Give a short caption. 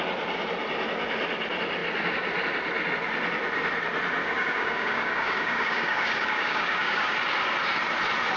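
Mallet steam locomotive E211 approaching with its exhaust chuffing in an even beat that grows louder and quicker.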